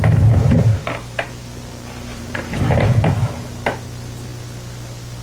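Steady low hum and faint hiss from a blank VHS tape playing back. It is broken twice by short bursts of crackling clicks and low rumble, about a second long each, once shortly after the start and once about two and a half seconds in, with a single click after the second burst.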